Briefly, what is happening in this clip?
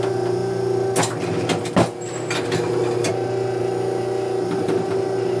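Automatic clay-target trap machine humming steadily.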